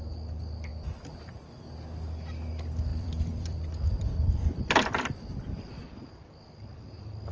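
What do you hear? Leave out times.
A wet cast net being hauled up and gathered with fish in it in a flat-bottomed fishing boat.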